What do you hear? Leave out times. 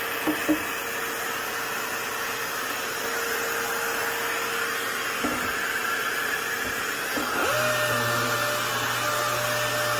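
Small random orbital sander running with its dust-extraction hose drawing air while sanding plastic spoiler parts: a steady motor whir with air rush.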